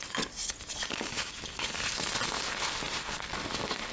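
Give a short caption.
Blue-green dyed gym chalk being crushed and crumbled in bare hands over a pile of loose chalk powder: irregular sharp crackles and crunches over a soft powdery rustle.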